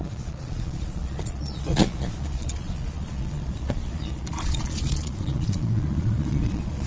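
Hands rubbing shampoo lather into a wet dog's coat, with light clinks from glass bangles on the wrist and a sharper click about two seconds in. Under it runs a steady low rumble.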